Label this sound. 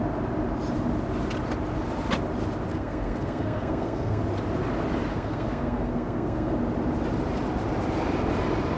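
rumble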